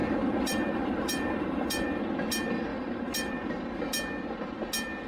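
HO scale model freight train rolling past with a steady rumble, plus sharp clicks with a short ring a little under one a second, spacing out slightly.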